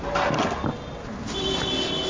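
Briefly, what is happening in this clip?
A kitchen knife chops a pancake against a plastic cutting board.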